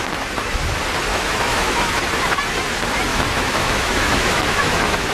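Steady rain falling, a continuous hiss with scattered small drop ticks.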